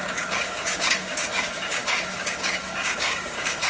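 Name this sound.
machine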